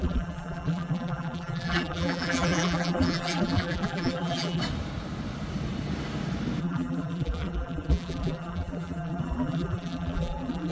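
Volvo EC210 excavator's diesel engine running steadily under load. About one and a half to four and a half seconds in comes a burst of scraping and clattering as the steel bucket works the dry soil slope.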